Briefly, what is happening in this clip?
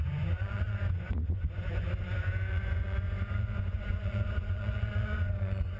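Two-stroke racing kart engine at full throttle, heard onboard, its pitch climbing along the straights and falling off for the corners several times over a steady hiss.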